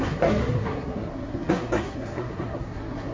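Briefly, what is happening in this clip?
Ryutetsu 5000-series electric train pulling away and accelerating, heard from inside the car. Its motor tone rises slowly in pitch.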